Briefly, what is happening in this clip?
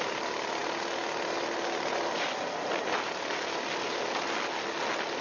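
Minibike's small engine running steadily at riding speed, a constant drone half buried under heavy wind noise on the microphone.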